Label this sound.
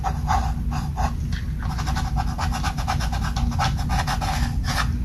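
chalk pencil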